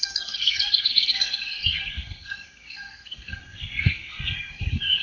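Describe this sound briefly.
Many birds calling and singing together, a dawn chorus, over a steady high tone.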